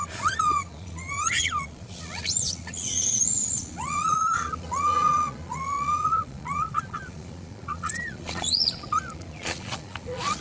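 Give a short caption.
Baby long-tailed macaque crying for milk.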